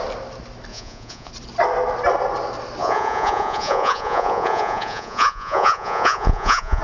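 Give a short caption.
Several dogs barking and yipping over one another in a constant run of sharp barks.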